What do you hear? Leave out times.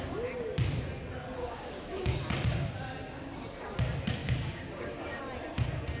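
Volleyball thumping as it is struck and bounces on a hardwood gym floor: about eight sharp thumps, often in pairs, over background chatter.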